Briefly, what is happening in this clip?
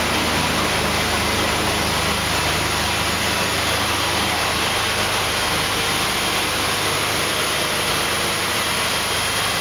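Diesel engine of a heavy-haulage truck running steadily at low speed while towing a multi-axle trailer: a continuous low hum with a hiss over it and no changes in pace.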